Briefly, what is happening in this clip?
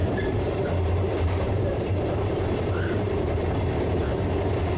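JR West 115 series electric train running steadily at speed, heard from inside behind the driver's cab: a loud, even, low drone of the running gear and wheels on rail, with faint clicks over the track.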